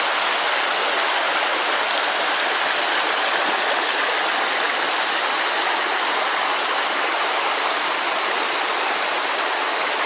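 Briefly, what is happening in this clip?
Partly iced-over mountain stream running among rocks: a steady rushing of water.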